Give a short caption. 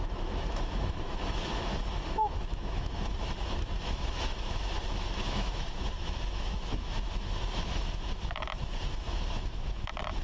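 Steady car cabin noise while driving in heavy rain: a low road-and-engine rumble under an even wash of rain on the windscreen and wet tyres.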